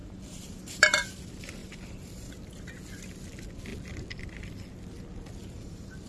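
Cats eating from a hard food bowl on concrete: one sharp, ringing clink of the bowl about half a second in, then faint clicks of chewing and teeth on the bowl.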